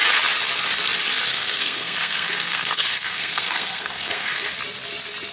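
Freshly dry-roasted whole spices (dried red chillies, cinnamon bark and small seeds) tipped from a pan onto a stainless steel plate, rattling and pattering as they slide out. It is loudest at the start and fades as the last fine seeds trickle out.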